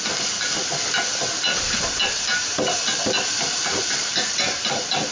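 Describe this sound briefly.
Cooking in a pot over an open wood fire: a steady sizzling hiss with frequent small crackles and pops.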